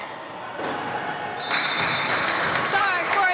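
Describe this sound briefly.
A basketball bouncing on a hardwood gym floor amid spectators' chatter, echoing in a large gymnasium.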